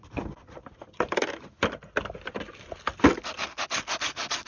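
Hand-sanding of a small wooden piece with sandpaper: a few irregular knocks and scrapes as the wood is handled, one sharper knock, then from about three and a half seconds in quick, even back-and-forth rubbing strokes, about five a second.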